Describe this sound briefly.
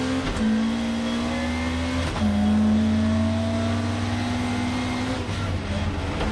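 Mk2 Ford Escort engine driven hard, heard from inside the cabin. The revs climb and drop repeatedly as it is worked up and down through the gears and off and on the throttle.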